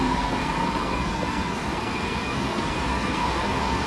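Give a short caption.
České dráhy class 680 Pendolino electric tilting train pulling out of the station and running away, a steady rolling hiss with a high whine.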